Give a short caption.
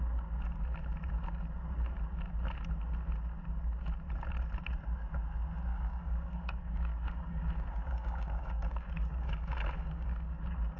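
Ride noise from an action camera on a mountain bike descending a dirt trail: wind buffeting the microphone as a loud, constant low rumble, with frequent rattles and clicks from the bike and tyres over the gravel.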